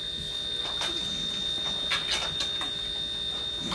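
A few faint clicks and taps of a plastic syringe and vaccine vial being handled, with the strongest pair about two seconds in. A steady high-pitched whine runs underneath.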